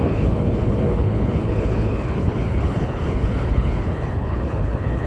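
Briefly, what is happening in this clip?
Yamaha Aerox 155 maxi-scooter's single-cylinder 155 cc engine running while riding.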